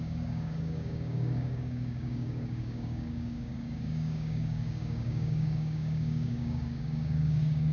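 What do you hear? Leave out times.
A steady low engine hum whose pitch drifts a little.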